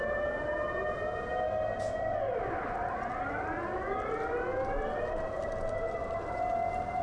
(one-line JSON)
{"title": "Den Haag, Valkenboslaan 250, Sirens test", "date": "2011-02-07 12:00:00", "latitude": "52.07", "longitude": "4.28", "timezone": "Europe/Amsterdam"}